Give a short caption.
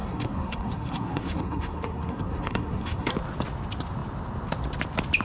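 Tennis point on a hard court.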